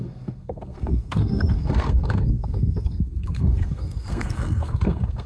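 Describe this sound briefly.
Wind on the microphone and small waves lapping against the boat's hull, with scattered faint knocks and rustles of hands handling a just-caught crappie.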